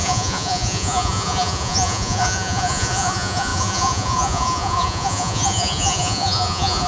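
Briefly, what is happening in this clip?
Many small birds chirping and twittering.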